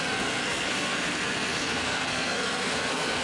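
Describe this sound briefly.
Passenger coaches rolling past close by, a loud steady rush of wheels on rail.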